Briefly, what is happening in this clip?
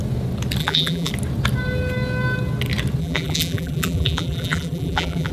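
White slime being poked, squeezed and scooped out of a plastic tub by hand: scattered small sticky clicks, pops and squelches over a steady low hum.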